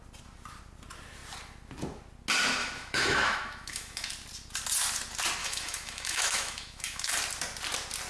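Foil hockey card pack being torn open: two loud ripping tears a couple of seconds in, then a run of smaller crinkles and rustles as the wrapper is handled and the cards are pulled out and sorted.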